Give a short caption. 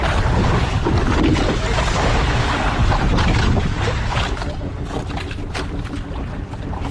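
Wind buffeting the microphone and water rushing aboard a small boat at sea.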